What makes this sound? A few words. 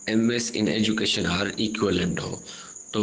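male voice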